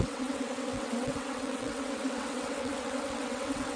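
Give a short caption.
A large mass of honey bees buzzing steadily as one dense drone.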